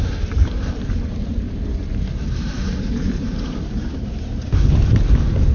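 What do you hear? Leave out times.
Wind buffeting the camera microphone of a moving mountain bike, with a low rumble of tyres and bike on snowy singletrack.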